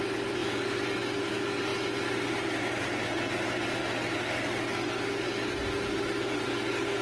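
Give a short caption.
Bobrick Eclipse B-748 hand dryer's blower running, a steady hum over a rush of air.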